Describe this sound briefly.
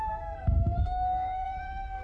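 Long held sung notes, several overlapping one another and each gently rising and falling in pitch, over low rumbling and a few thumps.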